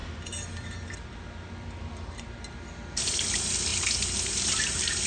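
Water from a utility-sink tap splashing over a sheet-metal transformer cover as it is rinsed, the splashing getting much louder about three seconds in when the cover is held under the stream.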